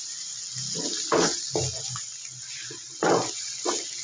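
Tomato-and-spice masala in ghee sizzling softly in the pan after a little water has gone in, while a spoon stirs it, scraping and knocking against the pan in about seven short strokes from about a second in.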